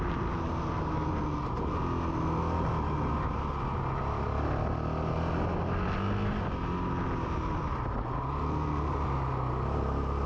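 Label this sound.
motorcycle engine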